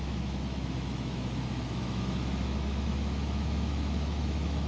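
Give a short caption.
Cessna 150's four-cylinder Continental O-200 engine and propeller droning steadily in flight, heard from inside the cabin. The deep hum grows and eases a few times.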